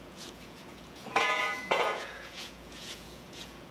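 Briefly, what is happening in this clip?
Long steel pipe clanking on the concrete floor as it is handled.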